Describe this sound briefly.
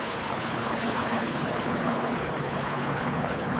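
Steady road traffic noise.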